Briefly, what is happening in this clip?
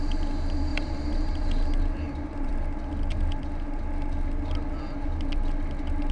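A car driving, heard from inside the cabin: a steady low rumble of engine and road noise with a constant hum and scattered light ticks and rattles.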